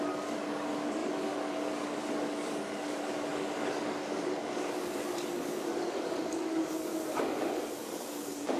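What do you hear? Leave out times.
Meitetsu 1000/1200 series electric train at a station platform.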